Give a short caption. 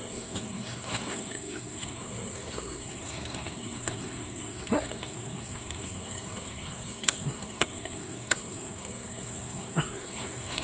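Steady high-pitched insect chorus, with scattered knocks and scrapes from a long wooden pole being levered into the soil to pry loose a stubborn pasak bumi root.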